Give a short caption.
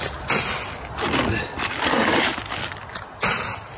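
Plastic bags crinkling and rustling in bursts as they are grabbed and lifted out of a cooler.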